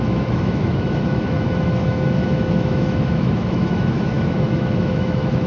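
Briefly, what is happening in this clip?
Steady cabin noise of a Boeing 737 jet airliner climbing after takeoff: a deep, even roar of engines and airflow, with faint steady whining tones above it.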